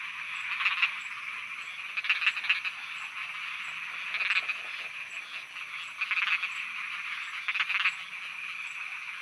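Many frogs croaking, in bursts of rapid croaks every second or two over a steady high-pitched background chorus.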